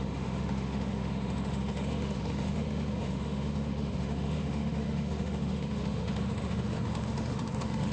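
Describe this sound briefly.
Engines of show cars driving past one after another.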